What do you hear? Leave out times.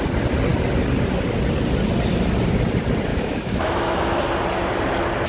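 Steady low rumble with wind buffeting the microphone.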